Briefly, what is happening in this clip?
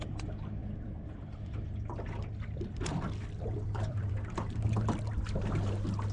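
Water sloshing and trickling against a small aluminum boat's hull over a steady low motor hum, with scattered light knocks.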